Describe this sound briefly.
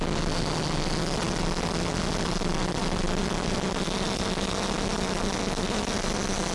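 Electric ducted fan of a Freewing F-5 RC model jet whining steadily in flight, heard from on board with wind rushing over the airframe.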